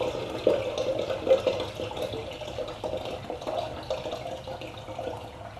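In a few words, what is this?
pouring water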